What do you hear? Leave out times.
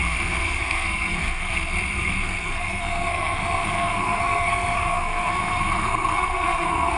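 Motorcycle cruising at steady road speed, its engine running under a heavy, constant wind rumble on the bike-mounted camera's microphone.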